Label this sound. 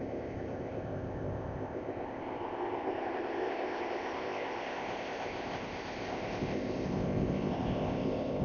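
ocean surf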